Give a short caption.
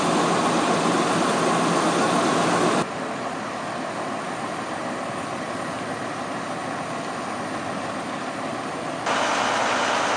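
Fire truck engines running steadily at idle, a continuous mechanical drone.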